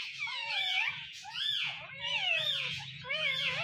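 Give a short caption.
Indian ringneck parakeet calling.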